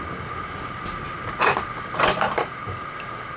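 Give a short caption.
Scattered metallic clinks and knocks of a tool holder being handled and set on a metal lathe's tool post while the spindle is stopped. The clinks come in small clusters.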